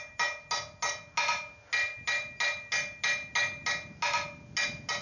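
Hand hammer striking hot steel bar stock on an anvil in a steady rhythm of about three blows a second, the anvil ringing between blows: the reins of a pair of forged bolt-jaw tongs being rounded off.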